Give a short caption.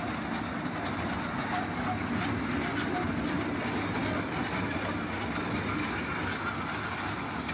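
Children's fairground ride-on train running round its small circular track: a steady rumble of the cars and wheels on the rails, over the chatter of a crowd.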